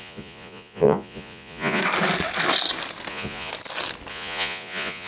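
Clear plastic packaging crinkling and rustling as it is handled and opened. Near the start come a few light clicks from the small candle jar being handled, then a single knock about a second in.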